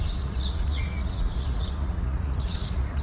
Early Morning Recording / Birds on a Rooftop - Garden President Brussels Hotel
Brussels North
Urban Sonic Environment Pandemic
24 March 2020, 06:43